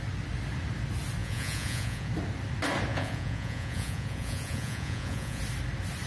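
Hands brushing dry rice flour over a stainless-steel worktop in a few soft swishes. There is one sharp knock about two and a half seconds in as the rolling pin is taken up off the steel. A steady low rumble runs underneath.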